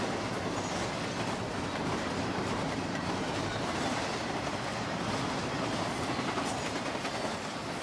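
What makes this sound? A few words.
freight train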